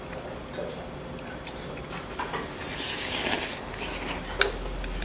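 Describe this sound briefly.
Eating sounds: chewing.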